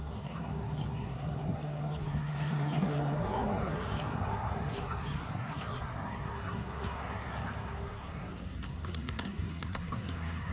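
Chickens clucking and calling, with many short, high, falling chirps in the first part and a low steady hum underneath; a few sharp ticks near the end.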